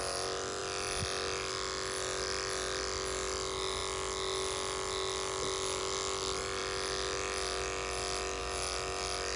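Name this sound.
hair clippers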